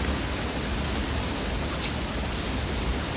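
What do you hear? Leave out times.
Waterfall and river rapids rushing in a steady, unbroken roar of white water.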